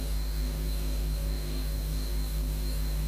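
Steady electrical mains hum with a stack of evenly spaced overtones, under a faint hiss and a thin, high steady whine. Nothing else happens.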